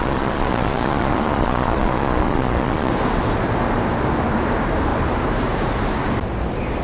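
Street ambience beside a busy road: a steady rush of passing traffic, with faint high chirps repeating over it. The rush thins a little about six seconds in.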